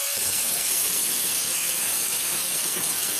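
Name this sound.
angle grinder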